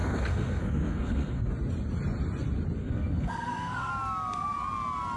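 A loud, rough rumbling noise, then about three and a half seconds in several emergency vehicle sirens wailing at once, their pitches sweeping up and down and overlapping.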